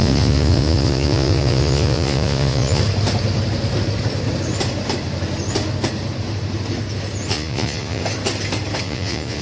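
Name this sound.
train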